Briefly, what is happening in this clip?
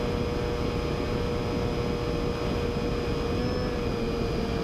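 Onboard sound of a radio-controlled plane's motor and propeller in flight: a steady whine with wind rush on the microphone.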